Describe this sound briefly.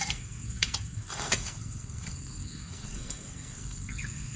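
A hand digging tool strikes into soil in a few irregular dull knocks, over a steady high insect drone.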